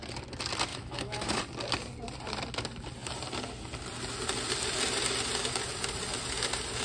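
Reese's Pieces poured from their plastic bag into a candy vending machine's plastic canister. The bag crinkles and the candies clatter in irregular clicks, then from about halfway through they pour in a steady rattling rush.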